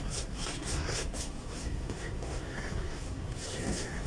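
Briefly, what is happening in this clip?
Vielong 24 mm horsehair shaving brush working Mitchell's Wool Fat lather onto a stubbled face: faint, quick, rhythmic brushing strokes.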